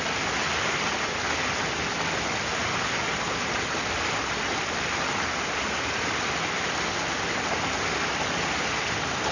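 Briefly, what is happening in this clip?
Steady, even hiss of water, rain or running water, unbroken throughout.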